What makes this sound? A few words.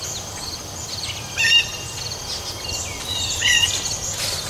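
birds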